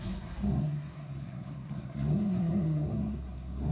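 Small six-wheel dump truck's engine revved hard in repeated pushes: a short rev about half a second in, a long one from about two seconds whose pitch climbs and then falls, and another starting near the end. The truck is stuck in soft dirt and the revs are its attempts to climb out.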